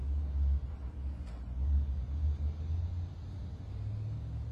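A low, uneven rumble, with a faint steady hum coming in near the end.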